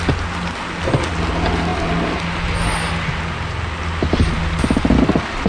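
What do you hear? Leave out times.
Rain falling on the car's roof and windscreen, heard from inside the cabin, with irregular knocks of heavier drops over a steady low hum.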